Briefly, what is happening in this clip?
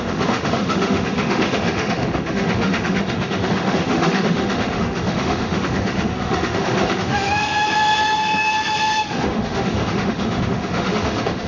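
Steam locomotive running, loud and steady.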